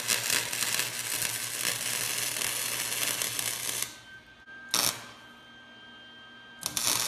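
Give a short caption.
Arc welding on a cracked steel exhaust manifold: the welding arc crackles steadily in three runs.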